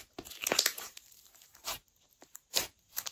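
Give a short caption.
Glossy slime being stretched and pressed by hand, making irregular sticky crackles, clicks and pops.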